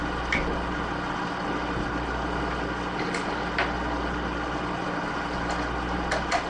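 About five light clicks of a hex driver and small metal parts as the old canopy standoff is unscrewed from the RC helicopter's carbon-fibre frame. A steady low electrical hum runs underneath.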